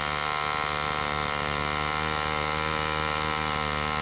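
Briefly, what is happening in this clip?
1946 Super Cyclone .604 (10cc) two-stroke spark-ignition model engine running flat out on a test stand, turning a 14x6 wooden propeller.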